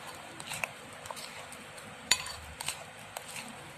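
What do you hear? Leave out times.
A spoon clinking and scraping against a ceramic bowl while stirring a thick custard mixture: scattered light ticks.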